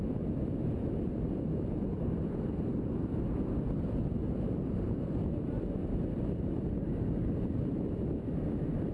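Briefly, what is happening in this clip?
Loud, steady wind rumble buffeting a helmet-mounted GoPro Hero 2 while riding a road bike at speed.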